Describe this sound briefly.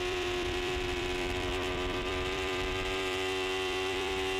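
A 250 cc production racing motorcycle's engine running hard at high revs, heard from an onboard camera with wind rush underneath.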